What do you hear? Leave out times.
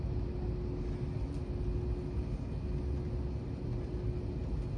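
Airbus A321 cabin noise while the jet rolls on the ground: a steady low rumble from the engines and airframe.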